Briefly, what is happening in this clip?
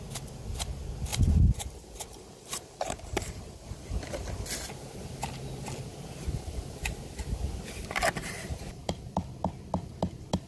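Wooden pestle pounding black peppercorns in a wooden mortar.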